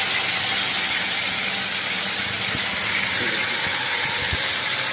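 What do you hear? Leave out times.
Wet boiled cauliflower florets sizzling steadily in hot oil with cumin seeds in a pan, an Indian tadka tempering.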